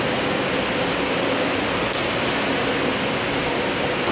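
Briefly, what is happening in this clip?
Tymi Octans-126T automatic thermal laminating machine running: a steady mechanical noise with a faint hum.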